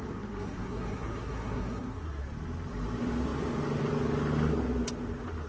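Toyota Land Cruiser's engine running, heard from inside the cabin, getting louder for a moment about four seconds in. A single sharp click comes near the end.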